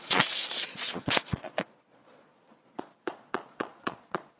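Brief rustling with a few clicks, then sharp taps at a steady pace of about four a second, starting about three seconds in.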